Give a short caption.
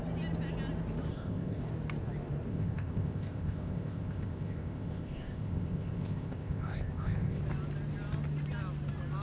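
Horses' hoofbeats on a sand arena under a steady low engine hum, with indistinct voices in the background.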